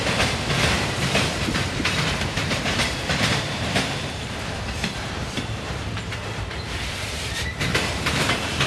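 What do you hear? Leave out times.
A freight train of autorack cars rolling past, a steady rumble with wheels clacking over rail joints.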